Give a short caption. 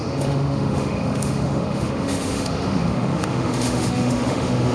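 Steady low engine rumble of a motor vehicle running close by, with faint scattered clicks over it.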